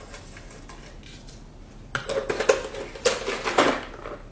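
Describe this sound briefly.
Spice jars being handled and opened on a stone countertop.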